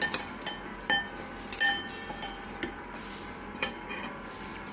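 Metal fork and spoon clinking against a ceramic bowl while twirling instant noodles: a string of sharp, ringing clinks, the loudest a little under two seconds in.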